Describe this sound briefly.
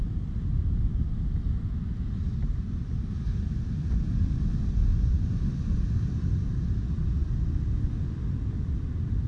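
Wind buffeting the camera microphone, a steady, fluttering low rumble, with surf washing faintly behind it.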